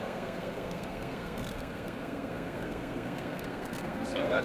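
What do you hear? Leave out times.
Steady road and engine noise inside a moving car's cabin.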